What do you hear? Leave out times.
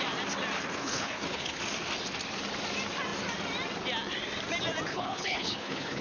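Water and wind noise around a racing 470 dinghy in choppy water, with faint, indistinct voices and a steady low hum underneath.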